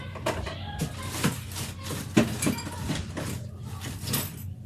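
Rummaging through a drawer of baby-care items: scattered light knocks and clatter of small objects being moved about.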